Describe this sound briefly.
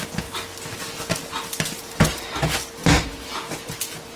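Hands folding and shaping a large ball of soft wholemeal bread dough on a work mat: scattered soft taps and handling noises.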